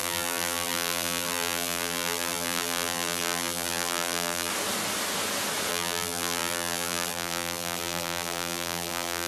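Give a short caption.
Steady rush of flowing water, a loud even noise with no pitch.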